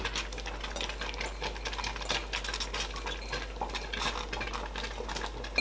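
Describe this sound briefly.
Chopped okra tipped from a bowl into a pot of simmering soup.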